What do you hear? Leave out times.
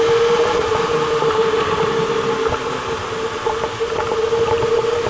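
Sport motorcycle riding at a steady cruise: its engine holds one steady whining note over a constant hiss of wind and road noise.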